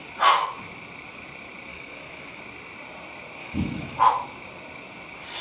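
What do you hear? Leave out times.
Pec-deck chest fly machine in use.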